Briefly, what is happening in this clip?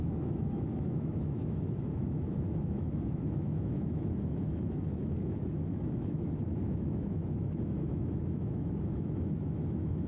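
Cabin noise inside a Boeing 787-8 airliner during the landing roll-out: a loud, steady low rumble of the jet engines, airflow and wheels on the runway, easing gradually as the aircraft slows.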